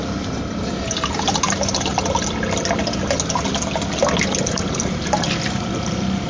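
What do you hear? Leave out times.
Water trickling and splashing as it flows through an aquaponics system's pipes into a tank, with a steady low hum underneath.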